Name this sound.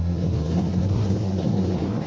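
motorcycle engine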